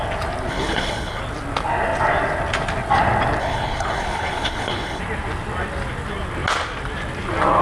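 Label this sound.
softball bat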